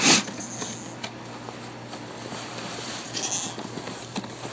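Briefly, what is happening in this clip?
Goat bleating.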